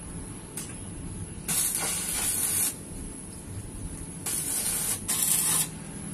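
Electric arc welder hissing in three short bursts as the exhaust pipe is welded on: one a little under one and a half seconds in, lasting about a second, then two back to back about four seconds in.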